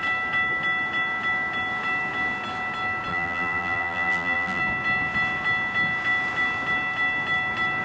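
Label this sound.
crossing bell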